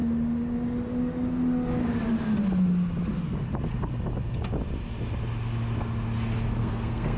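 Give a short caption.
A McNeilus rear-loader garbage truck's diesel engine heard from the rear riding step.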